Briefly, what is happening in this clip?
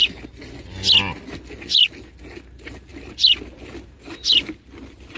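A bird calling over and over.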